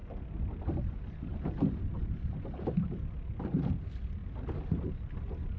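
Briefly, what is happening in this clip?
Small waves lapping and slapping against the hull of a small fiberglass skiff drifting on choppy water, over a steady low rumble, with scattered knocks and a few sharper slaps.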